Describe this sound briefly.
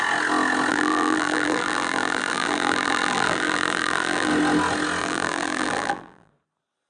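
Milwaukee M18 cordless reciprocating saw with a fine metal-cutting blade, cutting through a van's sheet-metal door panel around a corner of a window opening.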